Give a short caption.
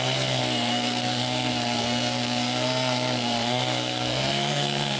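Gasoline chainsaw running continuously while sawing a log, its engine note sagging and recovering in pitch several times as it cuts.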